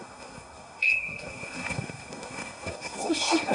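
One short, sharp blast on a referee-style whistle about a third of the way in. It is the start signal for the rugby lineout lifters to launch their jumpers.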